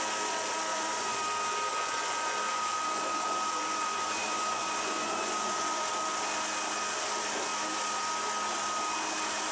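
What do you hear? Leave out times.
Electric jet-drive unit for a jet surfboard running steadily at about half throttle: a constant motor-and-impeller whine over the hiss of its water jet churning into a bin.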